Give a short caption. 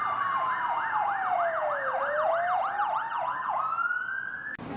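Emergency vehicle siren wailing on a city street.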